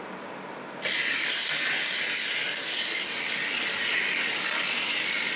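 Tiny electric drive motors and plastic gears of a Trek bot toy robot whirring steadily as it is driven across a table, starting suddenly about half a second in and stopping near the end.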